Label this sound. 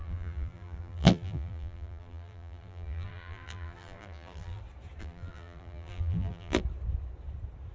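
cable clip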